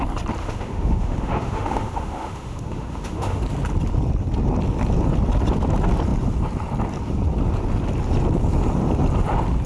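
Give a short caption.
Wind buffeting the camera microphone and the tyres rumbling over a dirt trail as a Giant Reign enduro mountain bike descends at speed, with scattered sharp clicks and knocks from the bike rattling over roots and rocks.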